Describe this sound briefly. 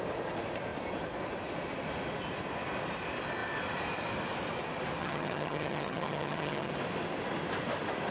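Freight cars of a long CN train rolling past, steel wheels running on the rails with a loud, steady noise that keeps up without a break.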